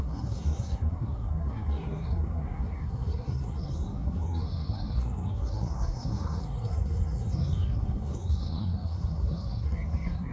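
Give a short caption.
Small birds chirping and singing in quick trills, faint, over a low steady hum.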